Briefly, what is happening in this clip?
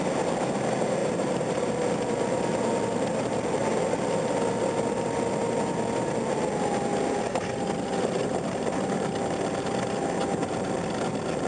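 Engine and propeller of a single-engine light aircraft, heard from inside the cockpit as a steady drone on the landing approach.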